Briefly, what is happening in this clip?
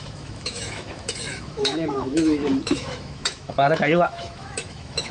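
Garlic, ginger, green chillies and fresh curry leaves frying in hot oil in a pan, stirred with a spoon: a steady sizzle with frequent clicks and scrapes of the spoon on the pan.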